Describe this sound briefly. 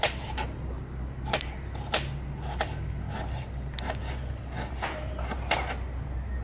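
Knife knocking on a cutting board as shallots are sliced.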